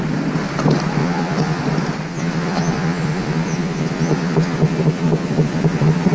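A hand-held plastic sheet fanning the embers of a cooking fire under grilling fish, flapping in quick, even strokes about four a second from about halfway in. Two sharp clicks about half a second in.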